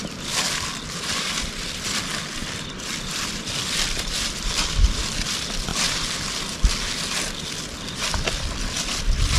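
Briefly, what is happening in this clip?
Rustling and crinkling of a plastic glove and banana leaves as a hand sorts piles of small freshly caught fish, in irregular scrapes and swishes.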